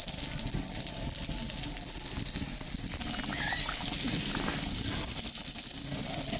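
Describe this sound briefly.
Hot oil sizzling in an iron kadai as malpua batter deep-fries, with small pops and crackles throughout.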